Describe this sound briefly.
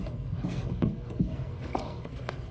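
Light, irregular taps and clicks of small wooden moldings being pressed by hand into the rabbets of a wooden door frame, over a steady low hum.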